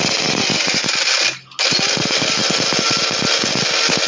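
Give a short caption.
Electric mixer grinder running in pulses as it grinds dry-roasted whole spices into garam masala powder in a stainless steel jar. It runs in a short burst.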